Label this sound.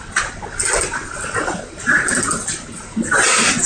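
room noise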